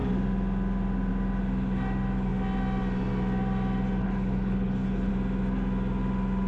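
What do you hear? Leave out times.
John Deere 2038R compact tractor's three-cylinder diesel engine running steadily, heard from inside the cab, just come up to working temperature.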